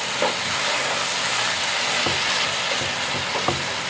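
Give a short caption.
Grated carrot and sugar sizzling in a nonstick frying pan as they are stirred and scraped with a wooden spatula, with a light knock of the spatula against the pan now and then. The sugar has just melted and drawn water out of the carrots, so the mix sizzles in its own syrup as it cooks down into carrot halwa.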